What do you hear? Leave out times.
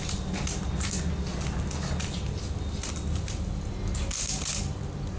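A plastic 3x3 Rubik's cube being turned by hand.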